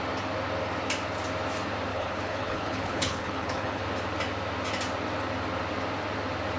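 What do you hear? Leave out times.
Shells of boiled eggs crackling and snapping in a few short bursts as they are peeled off by hand with a small utensil, over a steady background hum.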